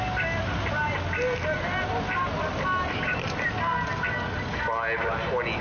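Engines of a grid of race cars idling and revving together, with a rev that rises about four and a half seconds in. A public-address announcer's voice carries over them.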